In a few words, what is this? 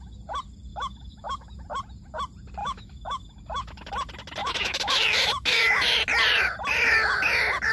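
waterhen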